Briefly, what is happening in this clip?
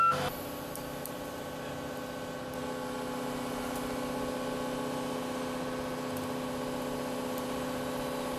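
Volvo EC300E excavator.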